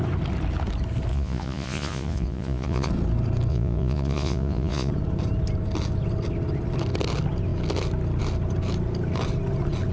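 A small boat's motor running steadily, with repeated short scrapes and knocks over it.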